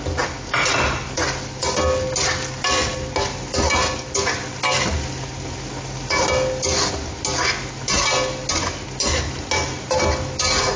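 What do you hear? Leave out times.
Metal slotted turner scraping and knocking against an aluminium wok as chopped onion, garlic and herbs are stir-fried, with frying sizzle underneath.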